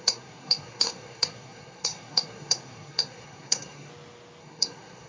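A stylus tapping on a tablet screen during handwriting: about a dozen faint, sharp clicks at irregular intervals, over a faint steady hum.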